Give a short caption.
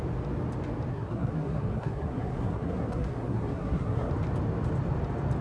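Steady road and tyre noise inside a moving car's cabin.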